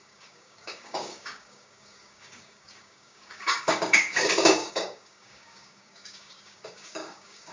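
Kitchen utensils and dishes clattering: a couple of knocks, then a loud burst of clinking and rattling about three and a half seconds in, and a few light taps near the end.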